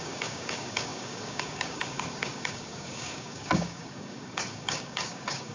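Light, quick chops of a Skachet, a small hatchet-like belt tool, striking a freshly cut green branch, about three sharp knocks a second, with one much harder strike about three and a half seconds in.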